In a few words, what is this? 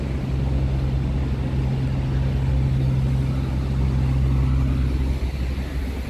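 motor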